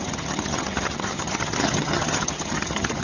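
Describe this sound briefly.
Heavy rain falling steadily: a continuous dense hiss of drops.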